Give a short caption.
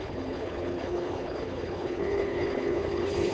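Stationary metro train at a station platform: the steady hum of its onboard equipment, with short hisses of air.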